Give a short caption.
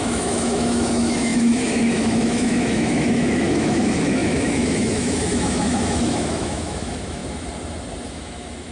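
Twin Indian Railways electric locomotives running light, approaching and passing close by.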